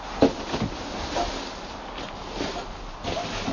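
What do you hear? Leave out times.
Trash being rummaged in a snow-filled dumpster with a metal hook pole: irregular rustling, crunching and knocking as snow-covered plastic bags and boxes are dragged and pushed about.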